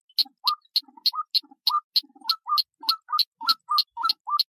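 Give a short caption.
Bird-lure recording of a sintar, a crake, calling.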